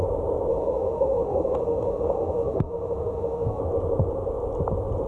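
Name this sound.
underwater noise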